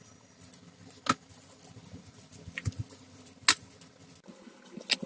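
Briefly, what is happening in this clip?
Hands mashing boiled potatoes in a plastic bowl: faint squishing with a few scattered sharp clicks.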